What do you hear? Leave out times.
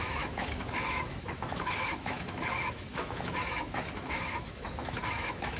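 Carton erecting machine running, pressing corrugated paper blanks into hamburger boxes and fries trays: a continuous, fast, uneven clatter of clicks and knocks from its forming moulds and pneumatic cylinders over a steady mechanical noise.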